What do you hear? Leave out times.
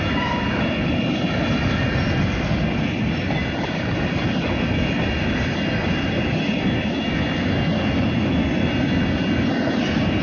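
Freight train of covered hopper cars rolling steadily past at close range: a continuous rumble and clatter of steel wheels on the rails, with faint steady high tones over it.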